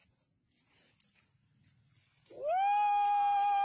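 A loud, long cry in a person's voice, starting about two and a half seconds in, rising in pitch and then held on one steady note.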